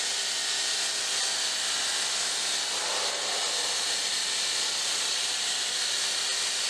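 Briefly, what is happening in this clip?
Handheld electric blender with a whisk attachment running steadily, whisking milk and flavour powder in a plastic tub, with a high motor whine.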